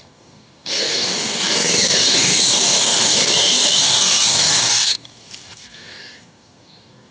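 Cordless drill boring a hole through a wooden deck board. The motor starts about a second in and runs for about four seconds, its high whine dipping in pitch as the bit bites into the wood, then stops.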